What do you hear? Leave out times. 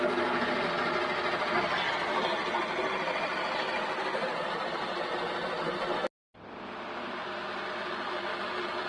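Metal lathe running under power with a steady mechanical whine of motor and gearing.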